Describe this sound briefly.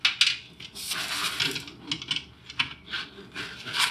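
Handling of a mini-split refrigerant line set: brass quick-connect fittings on copper tubing clicking and tapping as they are lined up and joined by hand, with the tubing's insulation rustling.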